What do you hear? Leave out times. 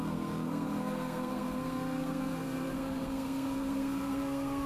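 Motorcycle engine running at steady cruising revs while riding.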